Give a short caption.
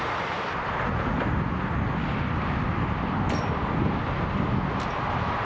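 Vehicle engines and road noise on a driving course, across several edited clips that cut abruptly.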